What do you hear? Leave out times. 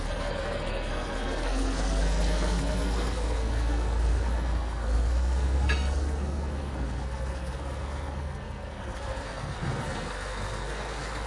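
Heavy truck engine running with a deep rumble.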